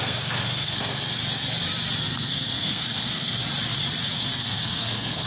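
Steady, unchanging background drone: a high, even hiss over a low, engine-like hum, with no distinct animal calls standing out.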